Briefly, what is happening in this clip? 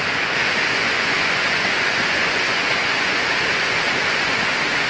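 Steady rushing noise of a tall cascading waterfall, an even hiss with no breaks.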